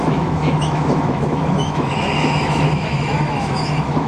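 Train in motion heard from inside the carriage: a steady rumble and hum of the running gear. A high, steady squeal, typical of wheels on the rails, joins about two seconds in and fades out a second and a half later.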